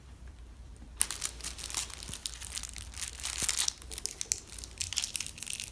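Plastic crinkling and rustling as makeup brushes are rummaged out of a fabric brush roll and handled, starting about a second in, with many small irregular clicks.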